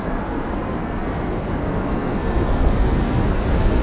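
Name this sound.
traffic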